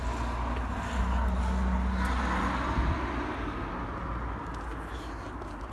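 A passing vehicle's rumble, swelling about one and a half seconds in and then slowly fading away.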